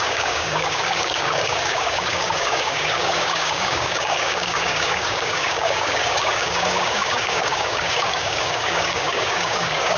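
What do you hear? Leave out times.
Steady sound of running water, like a small stream.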